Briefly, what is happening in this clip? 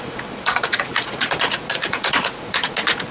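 Typing a short sentence on a computer keyboard.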